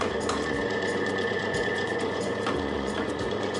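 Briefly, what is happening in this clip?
Robot-Coupe CL20 vegetable preparation machine's motor running at a steady speed, with a few light knocks as its plastic lid and feed head are handled.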